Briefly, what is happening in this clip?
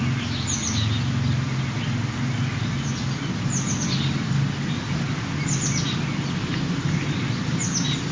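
Birds singing.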